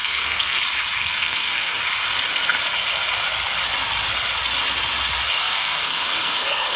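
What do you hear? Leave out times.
Hand-pump sprayer's nozzle hissing as a steady jet of water is sprayed onto the windshield-corner seal, a water test for a leak.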